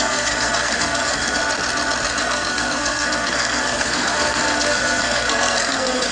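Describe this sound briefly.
Tramontina by Breville stand mixer running, its beater mixing flour into a cake batter at low speed: a steady motor whine.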